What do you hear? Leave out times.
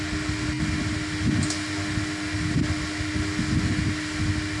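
Background noise on a computer microphone: a steady hum with an uneven low rumble beneath it, like a fan or air conditioning.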